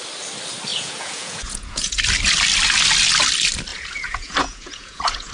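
Water poured from a plastic bucket over a carp lying in a padded unhooking cradle, splashing for about two seconds starting about one and a half seconds in. A few knocks follow, one of them sharp.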